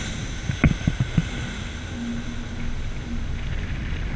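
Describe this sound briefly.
Strong wind buffeting the camera microphone on a ferry's open deck.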